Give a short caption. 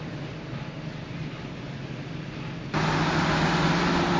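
Classic Ford Mustang V8 engines on the road.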